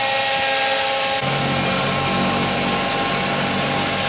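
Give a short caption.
Small passenger aircraft's engine running, heard from inside the cabin, with a steady high whine.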